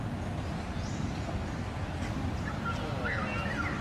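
Steady low background rumble with a few short, high chirping calls about three seconds in.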